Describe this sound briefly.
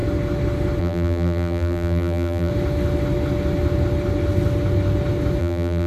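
Diesel engine of a LiAZ-5292.21 city bus idling while the bus stands still, heard from inside the passenger cabin: a steady low rumble with a constant hum-like tone above it.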